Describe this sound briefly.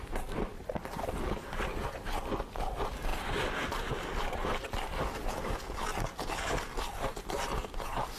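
Freezer frost being eaten: a metal spoon scraping and scooping through a mound of soft frost, and the frost crunching as it is bitten and chewed, a dense run of crackly crunches.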